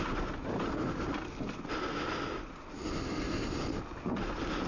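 Trail bike engine running steadily while the bike descends a steep, rough dirt track, with a few sharp knocks.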